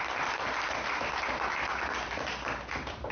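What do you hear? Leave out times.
Audience applauding.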